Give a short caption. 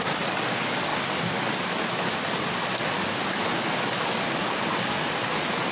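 Heavy rain falling steadily on a garden lawn and a wet patio, with scattered sharp taps from drops striking things close by.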